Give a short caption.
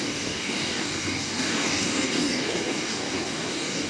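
Container freight train passing close by: a continuous rumble of wagons and wheels on the rails, with a few sharper knocks as the wagons go past.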